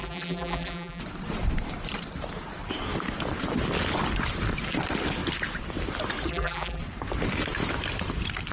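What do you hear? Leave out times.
Irregular splashing and sloshing of hands in shallow creek water as a brown trout is held in the current and let go, with bursts of water noise coming and going.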